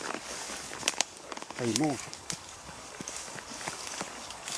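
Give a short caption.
Steps of a horse and a person moving through woodland undergrowth, with twigs and branches crackling and snapping in quick, irregular clicks over a rustle of leaves.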